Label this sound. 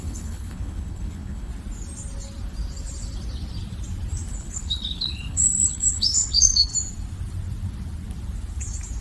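bird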